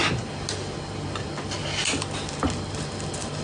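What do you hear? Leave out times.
Small kitchen knife cutting through a tray of baked seed-and-oat granola: faint, scattered crunches, clicks and scrapes as the blade presses down through the bar.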